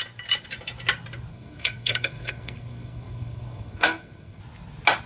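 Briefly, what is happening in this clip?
About ten sharp metallic clicks and clinks, irregularly spaced, from a ratchet and socket turning the screw of a cylinder-liner puller on a Toyota L-series diesel block.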